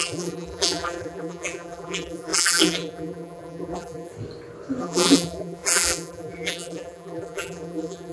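Close-miked eating sounds of fufu and light soup eaten by hand: three loud, short slurps about two and a half, five and five and a half seconds in, with soft mouth clicks and smacks between.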